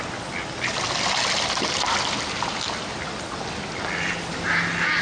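Mallard ducks quacking: a few short sounds early on, then a quick run of repeated quacks in the last second and a half.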